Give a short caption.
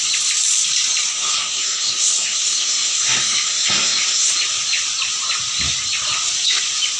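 Chickens clucking now and then over a steady high-pitched outdoor hiss full of short chirps.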